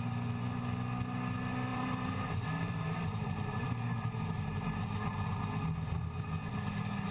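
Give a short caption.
Classic Mini race car's four-cylinder A-series engine at racing speed, heard from inside the stripped cockpit. The engine note climbs and drops again and again as the car is driven through the gears and corners, over constant road and wind noise.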